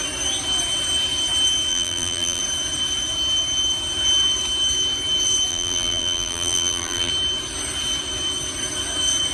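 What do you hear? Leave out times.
Steady high-pitched jet whine over a broad rush of noise from a Boeing 747 on an airport apron.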